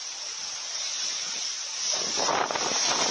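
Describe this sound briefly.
Storm wind driving heavy rain.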